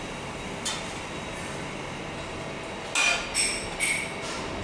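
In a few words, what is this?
metal pipes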